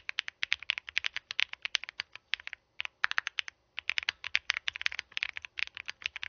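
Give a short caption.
Continuous typing on a KBDfans Tiger 80 mechanical keyboard, with an aluminium case, polycarbonate plate and leaf-spring mount.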